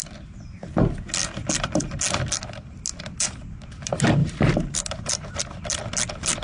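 Small hand ratchet from a Wera Tool Check Plus set clicking as it turns a hex-bit socket to loosen a bolt. The clicks come in quick runs, with a couple of duller knocks about one and four seconds in.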